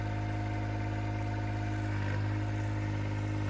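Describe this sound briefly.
Diesel tractor engine running steadily at high revs while the tractor stands on its rear wheels in a wheelie stunt, the rear tyres churning sand.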